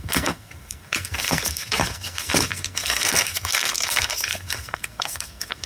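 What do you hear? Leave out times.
Packaging crinkling and rustling as it is handled: a run of irregular quick crackles with brief pauses.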